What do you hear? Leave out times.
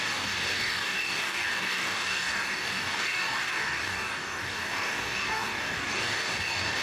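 Loaded coal hopper cars rolling slowly around a curve on a climbing grade, their wheels squealing in several high tones against the rail over a steady rumble of wheels and cars.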